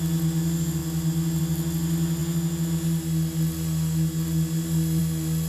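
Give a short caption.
Quadcopter drone's electric motors and propellers humming steadily, heard from the onboard GoPro, the pitch wavering a little as the throttle changes.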